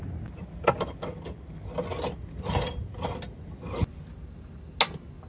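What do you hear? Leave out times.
Metal clinks and scrapes of a stainless-steel stovetop moka pot being handled and screwed together, a quick run of clatters.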